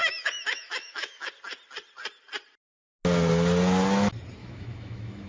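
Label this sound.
laughter, car engine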